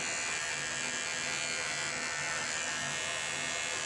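Cordless electric pet clipper running with a steady buzz as it trims the fur on a puppy's foot.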